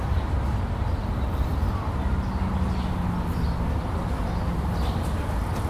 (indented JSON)
{
  "title": "Palace Pier Ct, Etobicoke, ON, Canada - Seagulls and Bikes Underneath Humber Bridge",
  "date": "2020-06-07 10:34:00",
  "description": "Recorded in the daytime under the bridge aiming at the water, mostly sounds of birds and wildlife along with the nearby highway. A few bikes, boats, and sea-doos passing by.\nRecorded on a Zoom H2N",
  "latitude": "43.63",
  "longitude": "-79.47",
  "altitude": "73",
  "timezone": "America/Toronto"
}